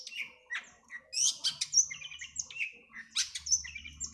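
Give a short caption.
Long-tailed shrike (cendet) calling.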